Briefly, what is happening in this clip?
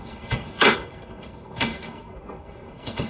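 A kitchen knife cutting green bell pepper and tomato on a plastic cutting board: about five separate sharp taps of the blade on the board at uneven intervals.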